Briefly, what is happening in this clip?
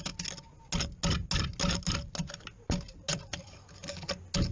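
Old diving knife stabbing and chipping at ice frozen in a chicken waterer.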